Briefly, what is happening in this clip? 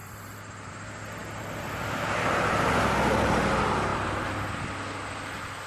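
A 1957 Mercury Monterey, fitted with a 1968 Lincoln 460 cubic-inch V8, driving past.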